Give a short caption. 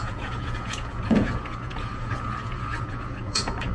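Wooden chopsticks stirring beaten eggs and sliced cheese in a stainless steel bowl: a run of soft wet clicks and sharper taps against the metal.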